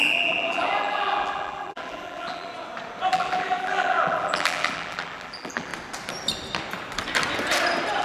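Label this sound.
ball hockey game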